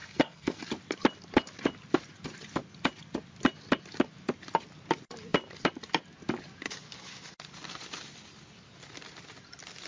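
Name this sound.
knocking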